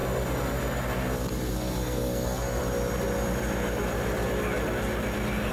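Twin turboprop engines heard from inside the cockpit, running steadily at taxi power with a fast, even low propeller pulsing under the engine drone.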